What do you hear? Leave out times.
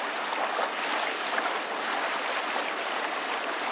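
Water lapping and splashing against a surface as rain falls: a steady hiss with many small, irregular splashes.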